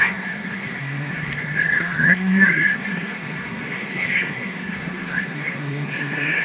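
Distant birds calling: short honking calls that come in scattered clusters of a few at a time, each call rising and falling in pitch.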